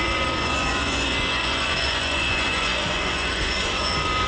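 WTS250LT 10-inch table saw, driven by a 3 hp induction motor, with its blade cutting through a board in one steady cut under a thin high whine. The cut eases off near the end.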